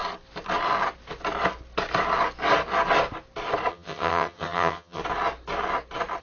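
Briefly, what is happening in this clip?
Freezer frost being scraped and scooped with a metal spoon.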